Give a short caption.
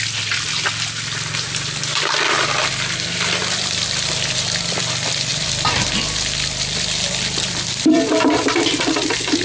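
Water running and splashing.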